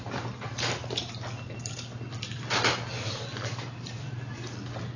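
Close wet eating sounds: chewing and lip-smacking on soft stewed chicken liver afritada, with many small sticky clicks. A steady low hum runs underneath.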